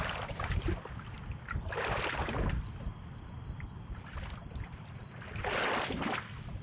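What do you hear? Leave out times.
Small waves lapping at the water's edge.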